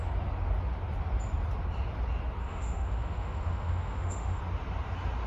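Small songbirds giving short, very high, thin chirps, about four of them spaced a second or so apart, with a couple of fainter, lower chirps between. Steady low wind rumble on the microphone underneath.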